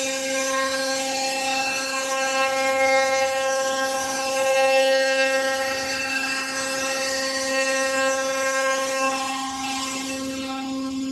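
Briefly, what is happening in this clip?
CNC 5-axis machining center's end mill cutting a hollow extruded metal profile: a loud, steady, high-pitched milling whine with several overtones.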